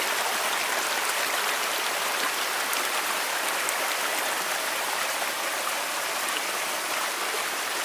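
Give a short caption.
Shallow rocky stream rushing and splashing over boulders in small cascades, a steady water sound.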